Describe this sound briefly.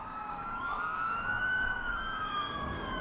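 Sirens of a fire engine and other responding emergency vehicles, several wailing at once in overlapping rising and falling sweeps, over a low rumble of road traffic.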